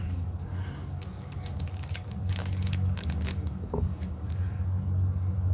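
Crinkling and scattered light clicks of hands handling trading cards and their packaging, over a steady low hum.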